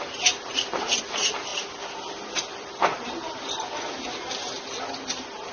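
Small metal parts of a model signal-box lever assembly clicking and tapping as they are handled and turned over by hand, in irregular light clicks.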